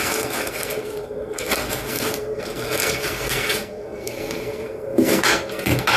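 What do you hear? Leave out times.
Baking paper crinkling and rustling as a baked-fish parcel is torn open and folded back by hand, in irregular crackles.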